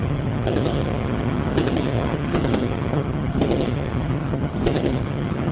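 Shipboard guns firing single heavy shots at irregular intervals, about eight in all, roughly one a second, over a steady rushing background.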